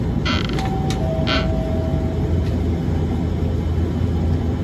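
Cabin sound inside a Hiroshima Electric Railway 1000-series Green mover LEX low-floor tram: a steady low hum, with two short hisses about half a second and one and a half seconds in and a faint held tone between them.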